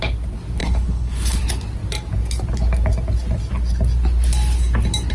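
Wooden craft stick stirring thick glycerin in a small glass, tapping and scraping against the glass in faint, irregular clicks.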